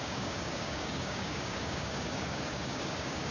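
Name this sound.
stream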